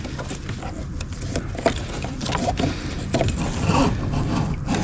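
Scattered small clicks and knocks of a kayak's motor mount and lift cords being handled as the electric outboard motor is lowered, over a low steady background rumble.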